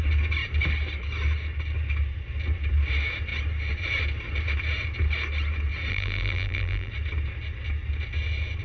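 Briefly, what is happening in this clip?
An ATV engine running, a steady low drone that swells and dips over a rough background noise.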